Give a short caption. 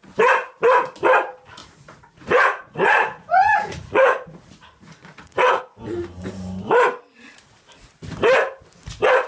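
Dog barking angrily: about a dozen short, sharp barks in uneven runs.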